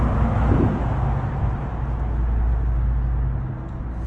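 Road traffic on a road bridge: a passing vehicle's tyre noise fading over the first second or two, over a steady low rumble.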